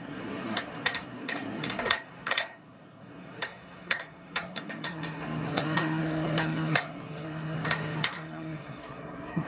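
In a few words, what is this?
metal hardware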